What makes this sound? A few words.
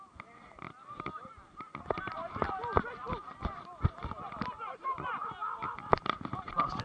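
goose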